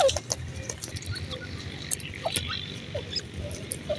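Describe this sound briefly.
Grey francolin giving several faint, short squeaky notes, each dropping in pitch, with scattered small clicks.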